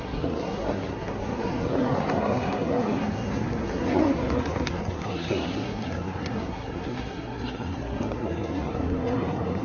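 City street traffic noise: a steady background of passing vehicles.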